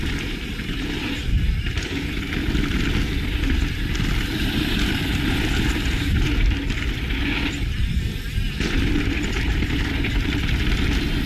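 Mountain bike riding fast down a hard-packed dirt trail, heard through a GoPro Hero 7's built-in microphone: steady wind noise and tyre rumble on dirt, with heavy thumps from the bike hitting the ground about one and a half seconds in and again around six and a half seconds in.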